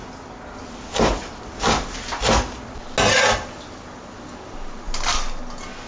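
Kitchen cleaver knocking on a wooden chopping board and clinking against a stainless steel bowl as chopped wild greens are moved into it: about six separate knocks and clinks, with a short scraping stretch near the end.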